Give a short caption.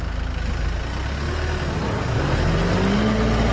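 Kubota M5-091 tractor's four-cylinder diesel engine working as it pushes snow with a front snow pusher, its pitch and loudness rising and falling several times as it drives back and forth.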